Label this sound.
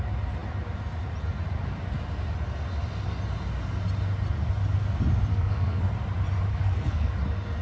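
diesel locomotive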